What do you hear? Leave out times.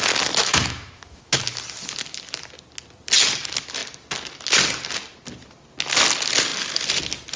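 Plastic packaging of a hair bundle crinkling and rustling as it is handled and the hair is pulled out.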